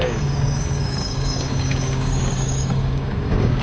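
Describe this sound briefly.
Rear-loading garbage truck's diesel engine running steadily, a low hum under road noise.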